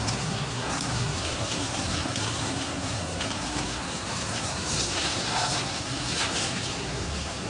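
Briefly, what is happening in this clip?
Water spraying from the open end of a garden hose and splashing steadily onto soil and plants.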